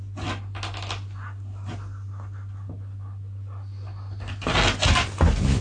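Two rough collies, an adult and a puppy, wrestling and mouthing each other on a rug: faint scuffling and scratching, then a louder rough scuffle for about a second and a half near the end.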